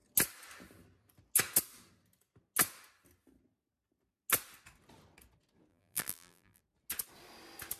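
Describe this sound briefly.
Pneumatic nail gun firing nails through wooden shoe molding: about ten sharp shots at uneven intervals, some in quick pairs.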